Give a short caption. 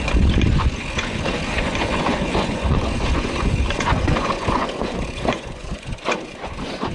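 Hardtail mountain bike ridden along a dirt trail: tyres rolling over the ground, with the chain and frame rattling and knocking over bumps and a few heavier thumps.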